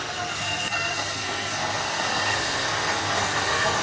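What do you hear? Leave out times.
Steady hiss of noise with no clear impacts, slowly growing louder.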